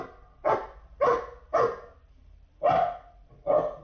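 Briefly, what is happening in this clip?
Recorded dogs barking, played back as background noise.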